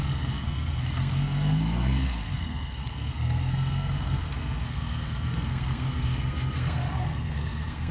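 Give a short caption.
Air-cooled flat-four engine of a classic Volkswagen Beetle running at low speed as the car creeps forward.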